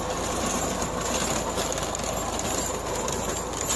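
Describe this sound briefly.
Tractor running under load with a rear-mounted rotary tiller churning through dry soil: a steady mechanical rumble and rattle with many small knocks.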